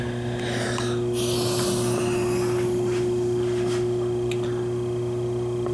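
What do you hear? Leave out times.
Steady hum made of a few clear tones.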